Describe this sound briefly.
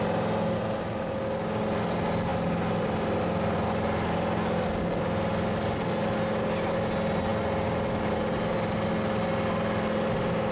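Motorboat engine running steadily at an even speed, a constant drone over the rush of water and wind.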